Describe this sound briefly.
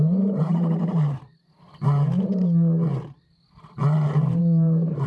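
Male lion roaring.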